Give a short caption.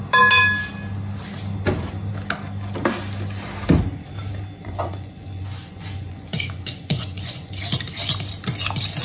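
A utensil stirring wet batter in a glass bowl.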